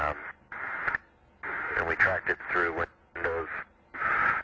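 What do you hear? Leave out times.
A voice speaking over a radio link, heard as short clipped bursts that cut off suddenly between phrases.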